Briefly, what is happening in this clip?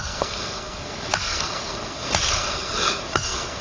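A wooden baton striking the spine of a knife driven into a log, batoning it through to split the wood.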